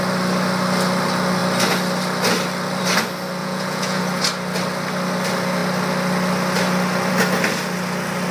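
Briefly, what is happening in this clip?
Vermeer wood chipper's engine running steadily while branches are fed in and chipped, with scattered cracks and crunching of wood.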